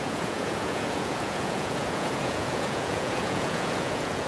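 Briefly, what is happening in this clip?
River rapids rushing over rocks: a steady, dense roar of white water.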